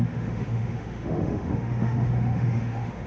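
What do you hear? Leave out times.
Motorboat engine running steadily under way, a low hum over the rush of water and wind past the hull.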